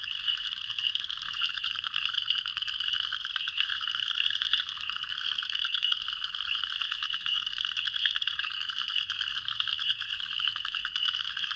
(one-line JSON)
{"title": "Lunsford Corner, Lake Maumelle, Arkansas, USA - Cricket frogs and spring peepers near Lake Maumelle, March 18, 2020", "date": "2020-03-18 19:45:00", "description": "March 18, 2020... recorded ~ 7:45 pm on warm evening after many days of rain, near Lake Maumelle, central Arkansas, USA. Cricket frogs and spring peepers are the main frog calls. Recorded using old Telinga microphones (obsolete) and a Sony D50 recorder.", "latitude": "34.91", "longitude": "-92.55", "altitude": "106", "timezone": "America/Chicago"}